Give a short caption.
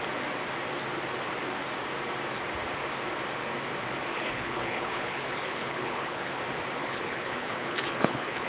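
Crickets chirping in a continuous high trill over a steady hiss.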